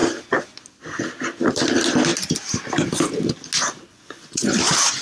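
A poor pair of scissors cutting through the packing tape on a cardboard box: irregular snips, scrapes and tape tearing, with a short pause just past the middle.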